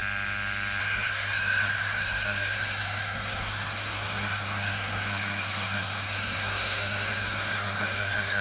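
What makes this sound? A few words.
drone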